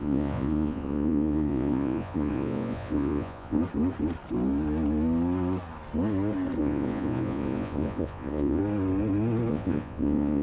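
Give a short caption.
Beta 200RR two-stroke enduro engine being ridden on and off the throttle, its pitch rising and falling continually.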